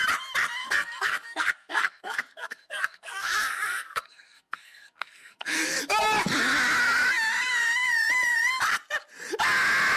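Loud, high-pitched human voices screaming and laughing, with a long wavering high cry in the second half.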